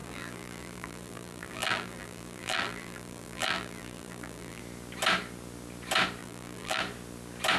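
Electric typewriter printing as children press its keys one at a time: seven sharp clacks, roughly a second apart.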